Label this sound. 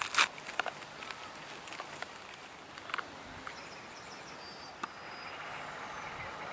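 plastic packaging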